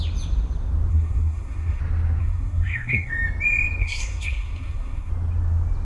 ambience near an abandoned factory site, sounds of people inside the building, attending a field recording workshop held by Peter Cusack and me.
(Sony PCM D50, DPA4060)